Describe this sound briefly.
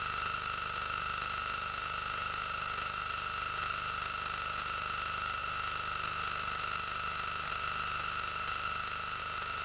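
Steady hiss with a constant high-pitched whine and a low hum that never changes: recording or transfer noise rather than sound from the scene.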